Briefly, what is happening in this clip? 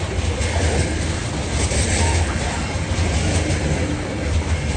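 Coal hopper wagons of a freight train rolling past with a heavy low rumble and sharp wheel clicks.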